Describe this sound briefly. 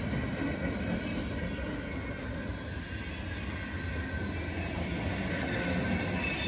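CSX freight train cars rolling past: steady rumble and clatter of steel wheels on the rails, with thin wheel squeal coming and going.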